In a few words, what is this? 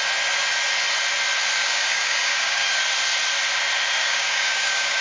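jet engine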